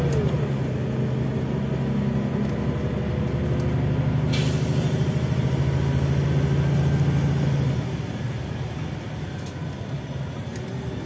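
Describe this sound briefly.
Scania OmniLink I city bus heard from inside the passenger cabin while under way: a steady engine drone with rising drivetrain whines as it picks up speed.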